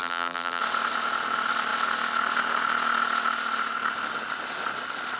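Motorcycle ridden at steady road speed: engine running evenly under a constant rush of wind noise, heard from a camera mounted on the moving bike.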